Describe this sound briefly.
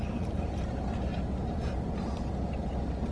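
Steady low rumble of a parked car running, heard from inside the cabin, with a few faint clicks on top.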